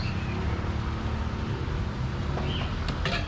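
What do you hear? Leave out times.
Steady low rumble of street traffic.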